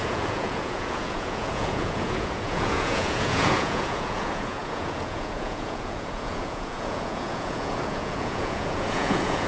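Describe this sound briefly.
Ocean surf breaking and washing over a rocky beach: a steady rush that swells and ebbs as each wave comes in.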